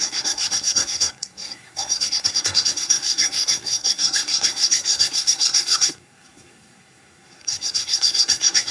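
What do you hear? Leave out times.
Hacksaw cutting a hardwood block clamped in a bench vise, in quick, even back-and-forth strokes. The sawing comes in three bouts with short pauses between them, and the last bout is lower in pitch.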